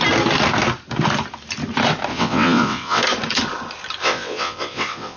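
Plastic toys clattering and knocking as they are handled and put down: an irregular run of sharp clicks and knocks, busiest in the first half and thinning out near the end.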